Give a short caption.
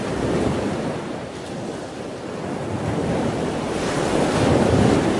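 Ocean waves breaking and washing in.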